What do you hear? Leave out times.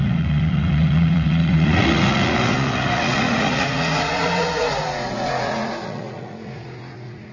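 Two drag race cars running down the strip, their engines loud and steady.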